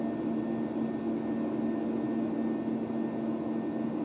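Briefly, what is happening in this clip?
Cabin noise inside a Boeing 737-800 in flight: the CFM56-7B jet engines and rushing air make a steady drone with a strong low hum.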